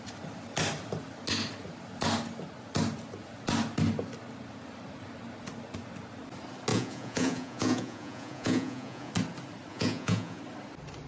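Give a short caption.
Hands slapping and crushing a stack of freshly cooked Malabar parottas to loosen and fluff the flaky layers.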